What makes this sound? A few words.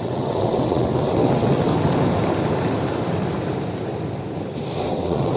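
ocean waves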